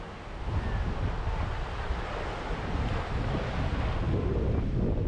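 Wind buffeting the microphone over ocean surf, a rough, steady rush heavy in the lows, growing louder just under half a second in.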